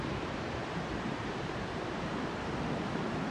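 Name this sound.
ocean surf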